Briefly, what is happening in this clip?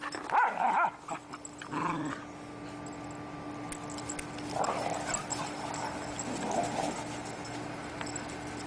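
Dogs vocalizing during rough play.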